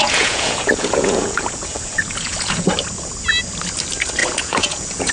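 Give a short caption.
Shallow muddy water splashing and sloshing as hands and feet work in a flooded rice field, with scattered short clicks and knocks.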